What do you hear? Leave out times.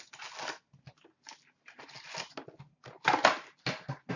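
A cardboard box of hockey card packs being torn open and its card packs handled, with irregular bursts of tearing, rustling and wrapper crinkling.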